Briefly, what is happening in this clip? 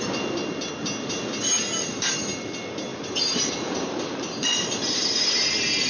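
Autorack freight cars rolling past close by: a steady rumble of steel wheels on rail with high-pitched wheel squeal.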